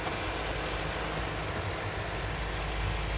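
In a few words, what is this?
track maintenance machine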